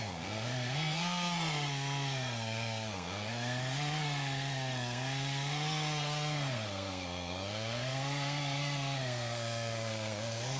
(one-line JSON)
{"title": "Durweston, Dorset, UK - Tree Felling", "date": "2012-06-26 18:35:00", "description": "Chainsaw felling a large tree into water.", "latitude": "50.88", "longitude": "-2.20", "altitude": "39", "timezone": "Europe/London"}